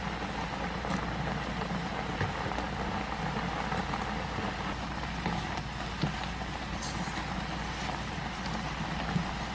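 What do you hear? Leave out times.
Thick rose tteokbokki sauce bubbling and sizzling in a nonstick frying pan, over a steady low hum, with a spoon now and then clicking against the pan as it is stirred.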